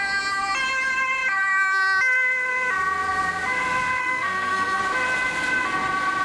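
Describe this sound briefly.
Road traffic passing.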